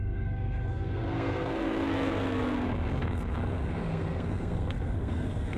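BNSF diesel locomotives and double-stack container cars of a freight train passing close by with a heavy, steady rumble. About a second in, a short horn chord sounds and drops slightly in pitch before fading into the rumble.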